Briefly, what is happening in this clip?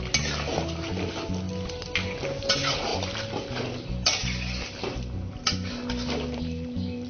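A spatula stirring chunky vegetables in curry gravy in a metal kadai, with repeated scrapes and knocks against the pan.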